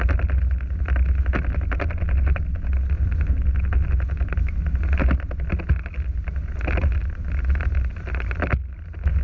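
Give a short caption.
Wind buffeting the microphone in a loud, gusty low rumble, over the hiss of water running past the hulls of a NACRA 5.0 catamaran under sail.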